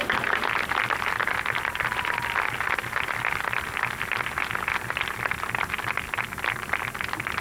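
Audience applause: a dense spatter of handclaps that thins out toward the end.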